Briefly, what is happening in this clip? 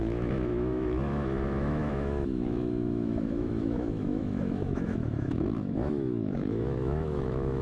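MRF pitbike engine heard from the handlebars while being ridden hard on a dirt track, the revs rising and falling continuously through the gears.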